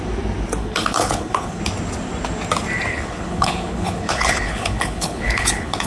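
Steel spoon scraping and knocking against the inside of a stainless-steel mixer-grinder jar as thick coconut chutney paste is scooped out. It makes a series of irregular clicks and light taps with short scrapes between them.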